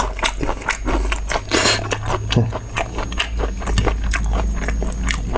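A person chewing and biting food close to a clip-on microphone: a dense, unbroken run of mouth clicks and smacks.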